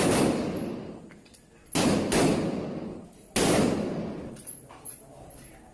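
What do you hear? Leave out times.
Galil ACE rifle being fired to zero it.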